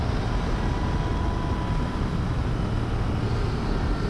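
Royal Enfield Continental GT 650's parallel-twin engine running at a steady cruise, under a steady rush of wind noise on the microphone.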